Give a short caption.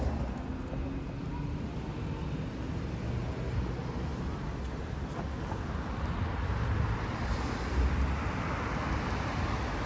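Road traffic: cars passing close by one after another in a steady rumble.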